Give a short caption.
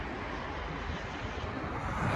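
Street noise with vehicles passing close by.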